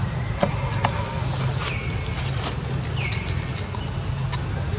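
Outdoor ambience with a steady low hum. Two sharp clicks come about half a second and a second in, and a few short chirps falling in pitch follow later.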